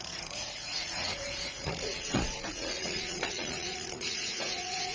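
Maruri LED spinning reel's drag buzzing as line is pulled off the spool against it, the sound of a fish taking line. A steady high hiss that breaks briefly about four seconds in.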